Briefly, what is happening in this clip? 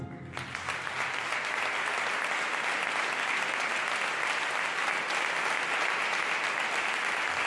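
Audience applauding steadily as a brass band's march ends.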